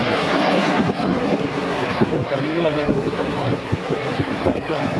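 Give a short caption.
Steady rushing of water from Niagara's Horseshoe Falls pouring over its brink, with wind buffeting the microphone.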